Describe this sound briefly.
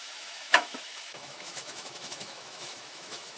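Fish cake and fried tofu stir-fry being tossed in a hot pan with a wooden spatula: a faint steady sizzle with a few sharp clicks and knocks of the spatula against the pan.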